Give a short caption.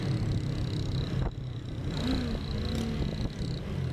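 Motorcycle engine running under way.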